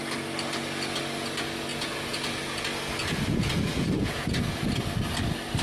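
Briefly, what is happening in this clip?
Italian level-crossing bells ringing in rapid strikes while the barrier booms lift after the train has passed.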